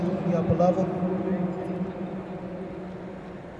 Park Ave, New York, NY, USA - Train announcements at Grand Central
Train announcements at Grand Central during rush hour.